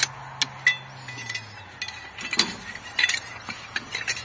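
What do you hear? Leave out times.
Dishes and metal utensils clinking and knocking in irregular sharp strikes, some in quick runs, over a low steady hum.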